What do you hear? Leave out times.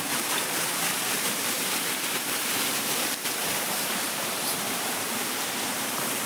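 Steady rushing of a stream flowing over rocks, with a few scattered sharp clicks on top.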